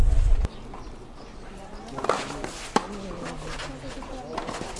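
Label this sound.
tennis ball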